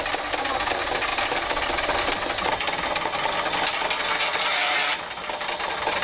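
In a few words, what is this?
wicker machine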